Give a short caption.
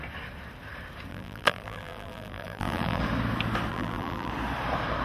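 Skateboard on concrete.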